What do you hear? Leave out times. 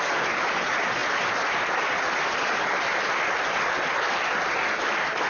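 Theatre audience applauding.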